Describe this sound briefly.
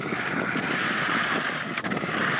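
Wind rushing over the microphone, with tyre and road noise, while a BMX bicycle is ridden along.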